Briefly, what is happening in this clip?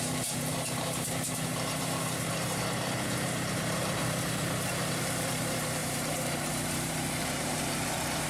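Steady engine running from an ATV pushing a front-mounted RAMMY flail mower, whose own small petrol engine drives the cutter; the engine note shifts slightly a few times.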